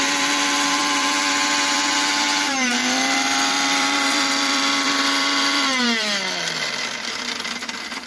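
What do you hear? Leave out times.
Propello electric mixer grinder dry-grinding whole spices in its small steel jar.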